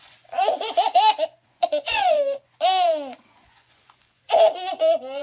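Baby laughing and squealing: a quick run of giggles about half a second in, two high squeals that fall in pitch, then another burst of laughter near the end.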